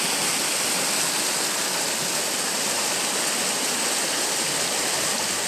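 Muddy monsoon floodwater rushing and churning over a rocky channel: a steady, loud rush of water.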